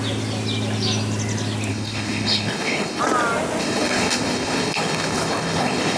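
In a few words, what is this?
birds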